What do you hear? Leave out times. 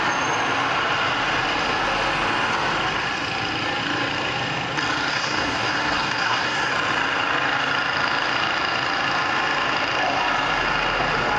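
Steady engine and street traffic noise from a projected film's soundtrack, heard through hall loudspeakers.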